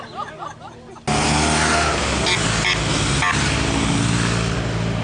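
Police escort motorcycles passing close by. The engine noise jumps up suddenly about a second in, with three short high blips in the middle, and fades slowly near the end.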